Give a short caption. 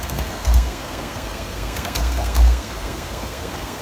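Soft typing on a slim low-profile keyboard: quick runs of light key clicks in bursts, with short pauses between them.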